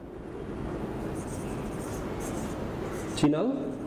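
Marker pen writing on a whiteboard: a run of short scratchy strokes over a steady background hiss. A man's voice sounds briefly near the end.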